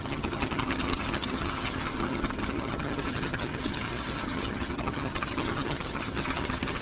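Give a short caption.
Steady ride noise of an e-mountain bike on a rough, rocky trail.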